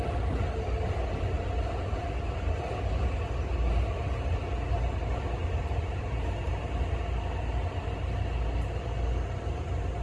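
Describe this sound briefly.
Shin-Keisei electric train heard from inside the leading car: a steady low rumble with a constant hum.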